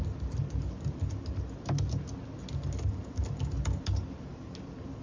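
Typing on a computer keyboard: irregular key taps, with a few heavier knocks about one and a half and three and a half seconds in. The taps stop about four seconds in.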